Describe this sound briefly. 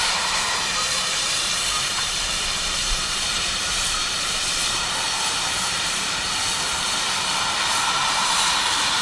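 Steam hissing in spells from GWR tank locomotives, with pannier tank 6412 standing and small prairie 4555 drawing in with its train, over a steady high whine of several even tones.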